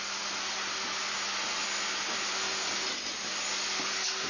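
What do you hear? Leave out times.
A power tool running steadily on the building works.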